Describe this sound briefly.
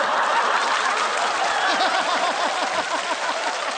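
Studio audience laughing loudly, with scattered clapping, in response to a punchline.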